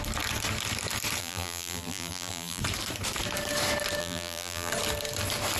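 Origami paper crinkling and crackling as it is pleated and pressed into place by hand, a quick irregular run of small crisp crackles.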